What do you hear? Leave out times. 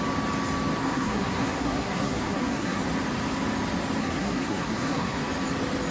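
Horizontal hydraulic baling press running: a steady machine hum from its hydraulic power unit, with a faint whine that comes and goes.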